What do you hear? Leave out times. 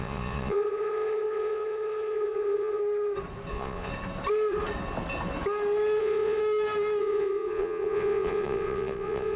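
Steam locomotive No. 475's whistle sounding four loud blasts (long, long, short, long).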